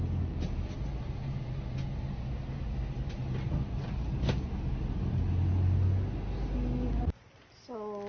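Engine and road rumble heard from inside a moving ambulance, steady and low with a few sharp knocks, swelling louder around five and a half seconds in and cutting off suddenly near the end.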